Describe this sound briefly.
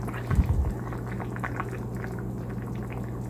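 Pan of mung bean soup simmering on the stove, with faint bubbling and crackling over a steady low hum.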